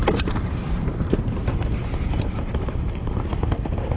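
Wind buffeting the camera's microphone, a steady low rumble, with a few faint clicks near the start.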